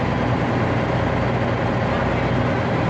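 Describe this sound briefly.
Steady machinery noise in a ship's engine room: a constant low hum under an even rushing noise, with no change in level.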